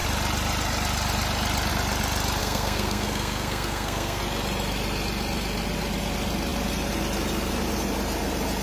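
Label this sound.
tractor engine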